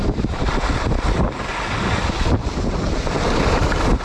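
Wind buffeting the microphone of a mouth-mounted GoPro while skiing downhill: a dense, steady rush with a heavy deep rumble. It starts suddenly just before the run gets going.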